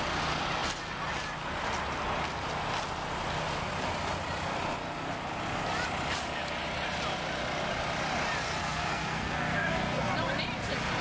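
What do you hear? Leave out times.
Steady city street traffic noise from passing cars.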